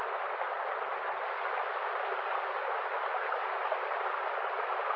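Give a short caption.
Shallow woodland stream running over rocks, a steady unbroken rush of water.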